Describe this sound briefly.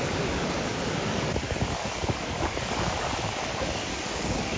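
Ocean surf washing over rocks and sand, with wind rumbling on the microphone in gusts.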